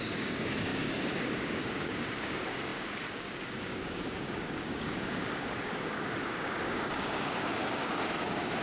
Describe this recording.
The sea, beginning to reach the low tide, on the big Kora karola beach.